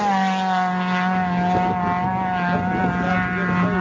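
Off-road race buggy engines running at steady high revs, a droning engine note that holds nearly the same pitch, with a second engine note wavering faintly toward the end.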